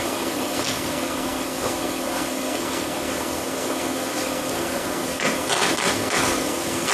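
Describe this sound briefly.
Macintosh Plus internal SCSI hard drive seeking during a drive test: irregular clicks and short rattles over a steady hum.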